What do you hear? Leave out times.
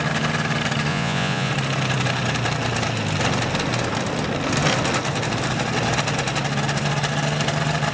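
Small air-cooled engine of a homemade ultralight airplane running with its propeller turning.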